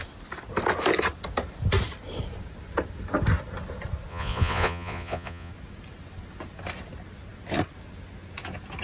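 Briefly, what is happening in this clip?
Scattered clicks, taps and rattles of a plastic VHS clamshell case being picked up, turned over and handled.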